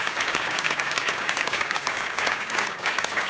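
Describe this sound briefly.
Audience applauding: dense, steady clapping from a seated concert crowd.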